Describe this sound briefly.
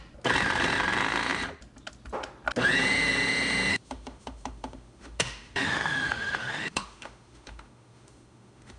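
Small electric baby food processor blending cream cheese, butter and coconut sugar for frosting.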